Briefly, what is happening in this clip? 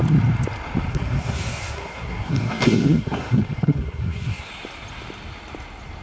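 RA1 diesel railbus rolling past at arrival speed.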